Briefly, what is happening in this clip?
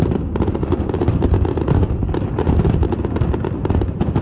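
Fireworks finale barrage: aerial shells bursting in rapid, continuous succession, a dense unbroken run of booms with no pause between them.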